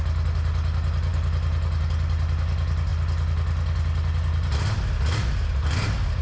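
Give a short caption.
2021 Polaris Sportsman 850 Highlifter's twin-cylinder engine on its stock exhaust, running on a cold start with a choppy idle.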